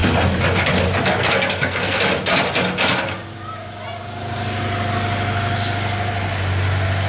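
Backhoe loader's diesel engine running steadily, with a run of metallic clanking and rattling over the first three seconds. A brief high hiss comes near six seconds in.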